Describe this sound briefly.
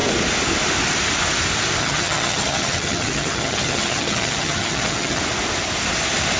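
Mediterranean surf breaking in the shallows and washing up a sandy beach.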